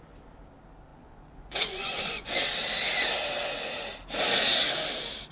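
Loud, noisy slurping of hot stew broth from a wooden spoon: three long slurps, starting about one and a half seconds in.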